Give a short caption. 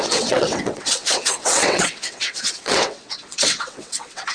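Scattered irregular knocks and scrapes from handling the steel-and-board furniture parts during assembly.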